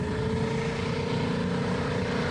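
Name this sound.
jeep engine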